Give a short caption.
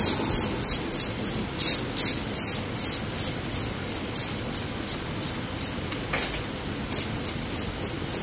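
Fatip slant double-edge safety razor scraping through five-day stubble on the neck.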